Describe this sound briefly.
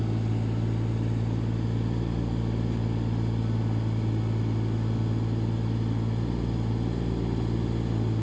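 Tata Hitachi excavator's diesel engine running steadily at a constant pitch while the boom and bucket work.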